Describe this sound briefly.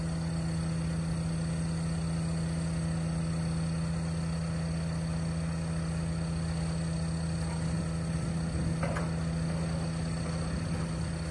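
An engine running at a constant speed: a steady, unchanging hum with a strong low tone.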